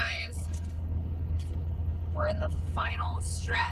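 Steady low rumble of a car on the road, heard from inside the cabin, under a woman's voice in short bursts.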